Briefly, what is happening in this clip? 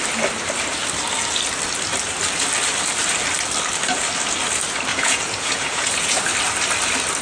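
Water poured from a clay jug trickling and splashing over fresh herbs in a metal bowl as hands swish and rinse the greens, with a few sharp knocks.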